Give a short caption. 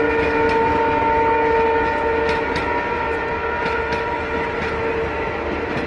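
Two Indian Railways passenger trains passing each other at speed.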